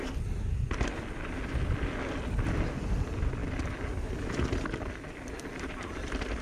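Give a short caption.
Mountain bike rolling fast down a dirt singletrack: tyres rumbling and crunching over the trail, with frequent knocks and rattles from the bike over bumps.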